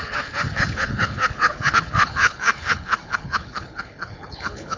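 A domestic duck quacking in a rapid run, about five quacks a second, that sounds like an evil laugh. The quacks fade off after about three seconds.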